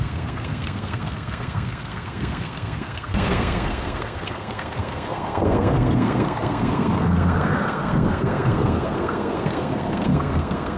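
Heavy rain falling with thunder: a steady hiss of rain throughout, and a long low rumble of thunder that rolls in about five seconds in.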